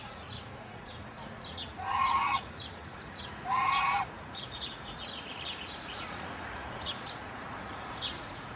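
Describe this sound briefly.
Geese and ducks calling: about five short, loud calls spread through.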